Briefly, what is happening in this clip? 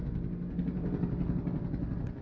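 Helicopter flying overhead: a steady, loud drone of engine and beating rotor.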